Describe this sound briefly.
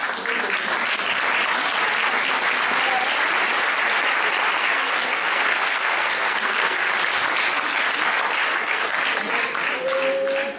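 Audience applauding, breaking out all at once and holding steady and dense.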